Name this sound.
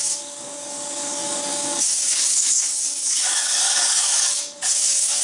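air blow gun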